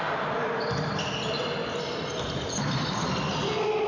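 Indoor volleyball rally: players' shoes squeak over and over on the court floor, over the steady din of the sports hall.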